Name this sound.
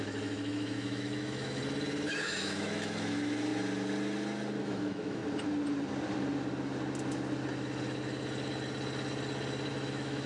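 truck engine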